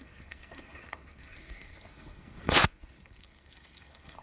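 A hooked walleye being reeled in at the surface, with light water sounds and then one short, loud splash about two and a half seconds in.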